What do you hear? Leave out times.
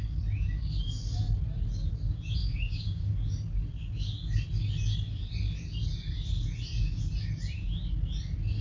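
Small birds chirping: many short, quick calls overlapping all through, over a steady low rumble.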